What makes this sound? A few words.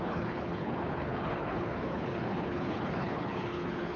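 oil well fire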